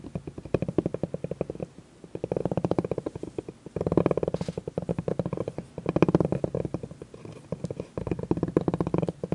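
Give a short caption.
Spiky rubber massage ball rolled by hand across a wooden board: a fast, dense patter of its spikes tapping the wood. It swells and fades several times as the ball is pushed back and forth.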